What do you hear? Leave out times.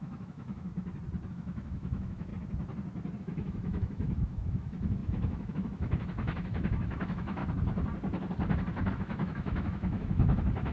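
A steam tank locomotive working a goods train past.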